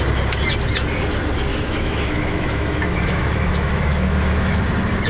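A road vehicle's engine and road noise, heard from inside the cab while driving, as a steady low drone whose engine note shifts about halfway through. A few short clicks and squeaks sound over it, most of them near the end.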